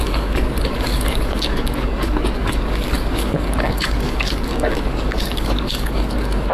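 Close-miked mouth chewing with scattered small clicks, then near the end a loud, crisp crunch as a bite is taken from a flaky pastry stuffed with green peppers and century egg.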